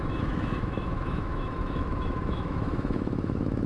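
Royal Enfield single-cylinder motorcycle engine running steadily while riding, with a dense low thudding. Over it, a quick run of faint high beeps repeats evenly and stops about two and a half seconds in.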